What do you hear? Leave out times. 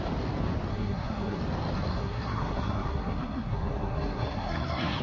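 Motorcycle riding along a city street: steady engine and road noise.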